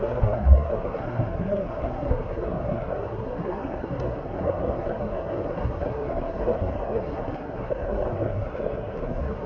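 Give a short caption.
Steady rushing and sloshing of water, with occasional low thumps.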